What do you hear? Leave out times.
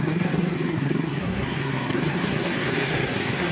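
Street traffic.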